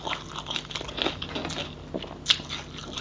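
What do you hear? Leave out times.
A person biting into and chewing a fresh rice-paper roll of lettuce, herbs and whole stir-fried tôm nhủi (tiny crustaceans). It gives a continuous run of small crunchy clicks as she chews.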